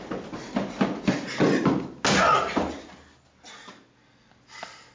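Quick running footsteps, then a loud slam about two seconds in as a man drop-kicks a heavy wooden table, with a few fainter thuds after; the table holds without breaking.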